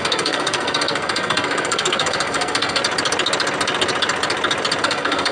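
Massey Ferguson 1035 DI tractor's three-cylinder diesel engine idling with a steady, rapid ticking clatter, while the hydraulic tipping trolley lowers.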